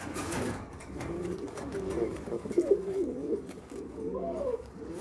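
Pouter pigeons cooing in low, wavering, repeated notes, with a brief rustle or clatter of the wire cage about half a second in and again near the end as a bird is handled into it.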